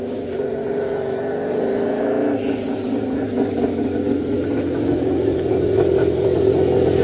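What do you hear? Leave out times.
A motor vehicle engine running nearby, a low steady drone that grows steadily louder throughout.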